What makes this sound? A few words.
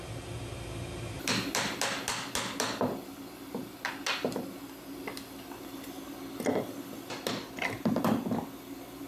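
power tool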